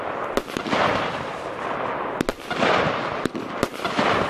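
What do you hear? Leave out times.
A 144-shot, 25 mm consumer firework battery (cake) firing shots.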